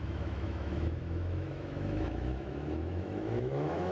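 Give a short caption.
Mercedes-AMG A35's turbocharged 2.0-litre four-cylinder running through a full Akrapovic exhaust with the petrol particulate filter removed, first at a steady speed.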